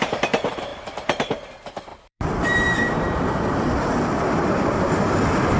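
Train wheels clicking rapidly over rail joints, fading away over the first two seconds; after a sudden cut, a steady rumble of a train running starts, with a brief high tone just after it begins.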